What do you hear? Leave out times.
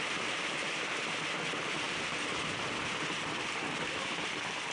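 Heavy hail mixed with rain pelting the ground, a steady dense clatter and hiss.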